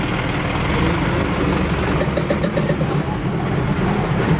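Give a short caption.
Heavy military off-road truck's engine running close by, a steady low rumble.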